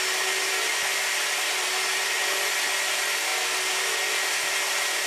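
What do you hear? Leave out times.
Benchtop table saw running and cutting wood: a loud, steady whine with the hiss of the blade.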